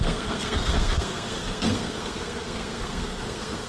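Honeybees buzzing steadily around an opened hive. A few low bumps sound in the first second, and a short click about two seconds in.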